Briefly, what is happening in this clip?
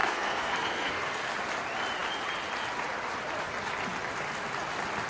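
Crowd applauding.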